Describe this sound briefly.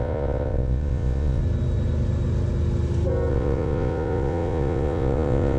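Union Pacific SD40N diesel freight locomotives approach and pass.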